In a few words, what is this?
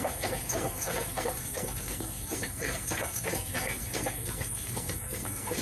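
dog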